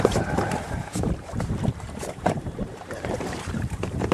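Wind buffeting the microphone over water lapping at the side of a small fishing boat, with a few short sharp knocks scattered through.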